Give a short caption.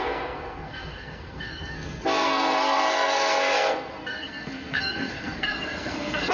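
Diesel freight locomotive air horns.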